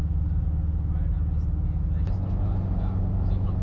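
Camper van driving, its engine drone and road noise heard inside the cabin, steady, with a sudden change in pitch a little over two seconds in where the footage cuts from a city street to the motorway.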